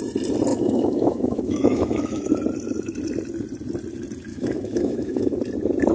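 Water pouring in a stream from a soot-blackened kettle into the narrow mouth of a stainless steel thermos, the filling tone rising in pitch as the thermos fills.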